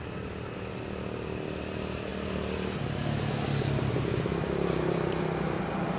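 Low engine hum of a motor vehicle, growing louder from about two and a half seconds in as it comes closer.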